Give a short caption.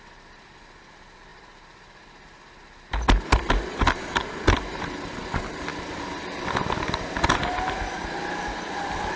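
Onboard sound of a Sodi racing go-kart at speed.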